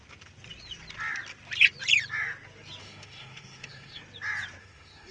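A flock of budgerigars chirping and chattering, with many quick high chirps throughout and a few louder, sharper calls about one and a half seconds in.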